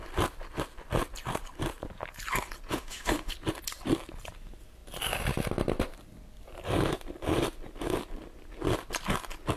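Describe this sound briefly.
Ice coated in matcha green tea powder being bitten and chewed: a steady run of dense crackling crunches, with several louder bites scattered through.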